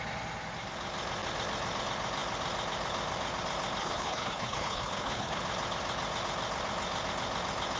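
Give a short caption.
Diesel engines of fire trucks running steadily.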